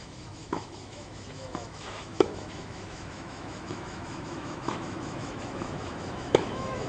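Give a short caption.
A tennis rally on a clay court.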